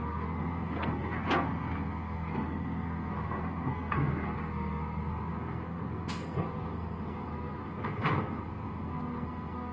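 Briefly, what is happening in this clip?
Diesel engine of a 200D tracked excavator running steadily under load as it digs soil and loads a dump truck, with scattered sharp clanks and knocks from the bucket and boom.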